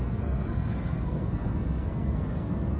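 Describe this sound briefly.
Freight train's diesel locomotives rumbling as they approach and roll onto a steel truss railroad bridge. The low, steady drone slowly grows louder as the train draws nearer.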